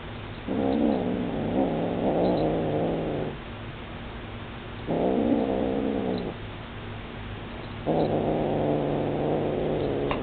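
Kitten growling low over a feather toy it has caught, three long growls with short pauses between: a kitten guarding its prey.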